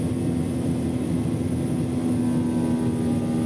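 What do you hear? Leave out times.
Jet airliner's turbofan engine heard from inside the cabin during the climb after takeoff: a steady drone with a low hum under a wash of rushing noise.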